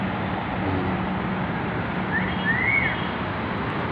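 Steady city ambience: the hiss and rumble of distant traffic with wind on the phone microphone, and a few short high chirps about halfway through.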